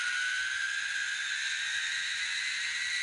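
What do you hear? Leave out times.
Zipline trolley pulleys running along a steel cable, making a whirring whine.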